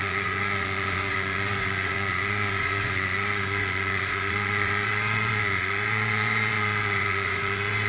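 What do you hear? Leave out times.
Polaris Pro RMK snowmobile's two-stroke engine running steadily under load while side-hilling, its pitch wavering slightly.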